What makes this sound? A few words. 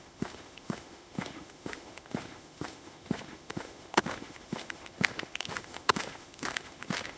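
river rapids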